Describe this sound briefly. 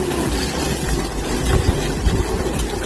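Sardine-and-egg patties frying in shallow oil in a nonstick pan, a steady sizzle, with a metal spatula scraping and pressing in the pan now and then.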